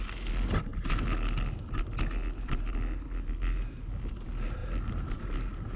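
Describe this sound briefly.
Mountain bike riding fast along a dirt singletrack: wind buffets the action camera's microphone over steady tyre noise and the rattle of the bike.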